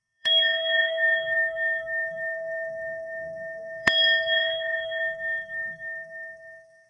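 A bell-like chime struck twice, about three and a half seconds apart, each stroke ringing on with a wavering tone and fading out slowly.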